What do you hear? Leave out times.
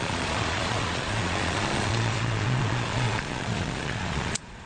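Road traffic noise with a vehicle going by.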